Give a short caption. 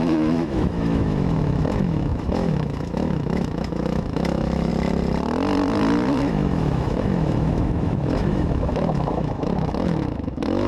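Kawasaki KX450F's single-cylinder four-stroke engine under hard riding on a motocross track, its pitch rising and falling over and over as the throttle is opened and closed through the gears.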